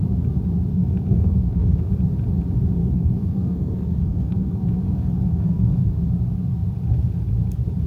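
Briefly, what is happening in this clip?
Steady low rumble of a car being driven on city roads: tyre, road and engine noise.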